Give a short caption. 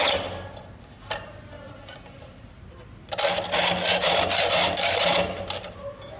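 Jeweler's saw blade cutting through thin copper sheet on a wooden bench pin, in quick rasping up-and-down strokes.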